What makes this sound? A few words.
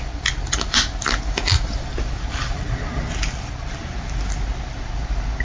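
USB plug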